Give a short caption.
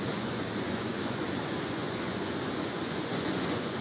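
Water rushing over a low dam's spillway and churning in the river below it.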